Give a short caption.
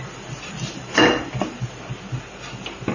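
Wooden spatula stirring chunks of fried chicken into thick curry gravy in a pan, with soft scraping and ticks.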